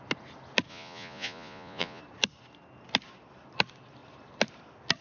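Schnitzel TRI fixed-blade outdoor knife chopping into wood: about ten sharp strikes, roughly two a second. The blade is biting well.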